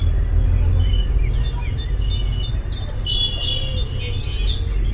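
Small birds chirping and twittering in many short, repeated calls over a steady low rumble.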